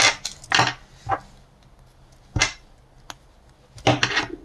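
Steel screwdriver bits clicking and rattling against a plastic bit cassette as they are handled and fitted in, a brief rattle at the start followed by a few separate clicks and another short rattle near the end.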